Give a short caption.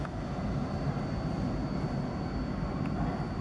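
New York City Subway 7 train cars running on elevated track, the wheels clicking rapidly over rail joints. After a break, a train rumbles in a subway tunnel station as it pulls away.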